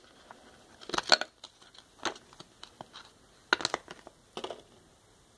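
Thin clear plastic coin sleeve crinkling in several short bursts as fingers work a 1 oz silver round out of it, the loudest a little under one and a half seconds in and again about three and a half seconds in.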